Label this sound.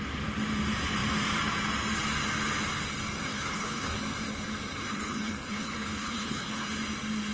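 jet engine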